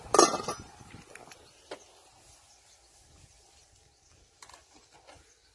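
A stainless steel pot lid clatters against the rim of a pot of boiling soup about half a second in, briefly and loudly. A few faint knocks and ticks follow.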